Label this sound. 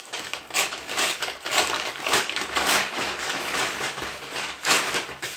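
plastic bag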